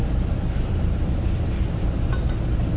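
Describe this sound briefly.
Steady low mechanical drone, like an engine or machine running at an even speed, with a few faint sharp clicks over it.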